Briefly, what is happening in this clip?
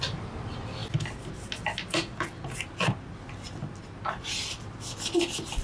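Gloved hands working inside an opened mini inverter welding machine with a screwdriver: scattered small clicks, taps and rubbing of metal and plastic parts.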